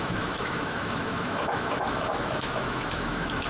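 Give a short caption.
Small screwdriver driving tiny screws into black plastic scale-model suspension parts: faint, scattered sharp ticks and clicks.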